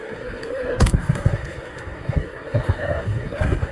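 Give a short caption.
Mountain e-bike rolling fast down a rocky dirt trail.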